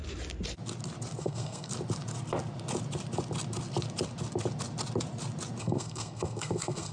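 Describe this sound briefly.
Thick butter-and-sugar cookie dough being stirred by hand in a bowl.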